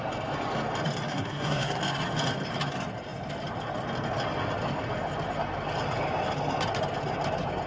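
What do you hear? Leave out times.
Miniature railway train running along the track: a steady engine drone with a low rumble, and occasional short clicks from the wheels on the rails.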